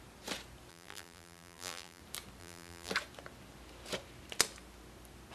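Clay slime mixed with cloud cream being squeezed and stretched by hand, giving off about ten short, irregular pops and clicks from the air bubbles in it.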